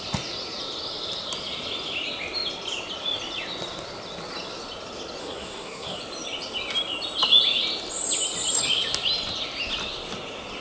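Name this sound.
birds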